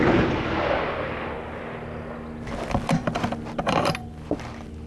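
The echo of a 6mm Creedmoor rifle shot fading away over the first two seconds. A few sharp metallic clicks follow about three and four seconds in, typical of the rifle's bolt being worked to eject the fired case.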